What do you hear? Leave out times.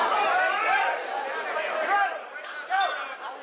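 Crowd of spectators chattering and calling out, many voices overlapping.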